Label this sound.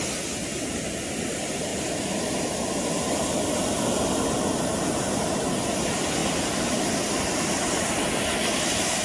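ocean surf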